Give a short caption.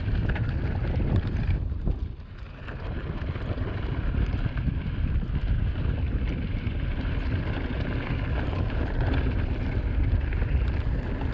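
Mountain bike rolling fast downhill over rough ground: a dense rush of wind on the microphone mixed with tyre noise and frequent small clicks and rattles from the bike.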